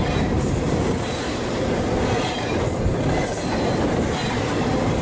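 Double-stack container freight train passing close by at speed: a steady loud rumble and rush of wheels on rail, with faint wheel squeal over it.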